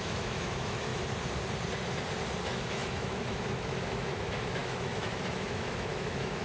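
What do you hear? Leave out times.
New York City subway train rolling along a station platform: a steady, even rumble of steel wheels on the rails.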